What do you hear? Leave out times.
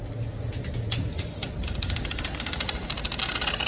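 Low rumble of a train moving in an underground station.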